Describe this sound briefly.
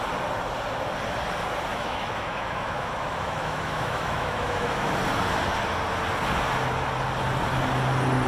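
Steady roar of freeway traffic heard from an overpass: tyre and engine noise from many cars and trucks passing below in both directions.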